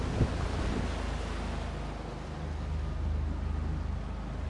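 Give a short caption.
Outboard motor driving an aluminium boat at speed, with water rushing past the hull and wind buffeting the microphone; the wind rumble is the loudest part.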